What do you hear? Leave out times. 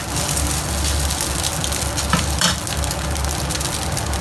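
Fried rice sizzling steadily in a nonstick frying pan.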